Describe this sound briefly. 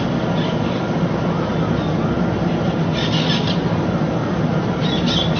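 Parakeets giving short, harsh squawking calls in a few scattered bursts.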